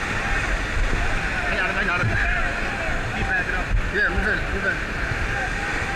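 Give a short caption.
Steady rush of whitewater rapids with the indistinct chatter of many people nearby, broken by a few sudden loud knocks or shouts.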